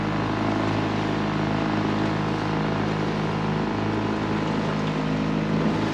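Small tiller-steered outboard motor running steadily at cruising speed, driving an aluminium dinghy, with a rush of water and wind over it.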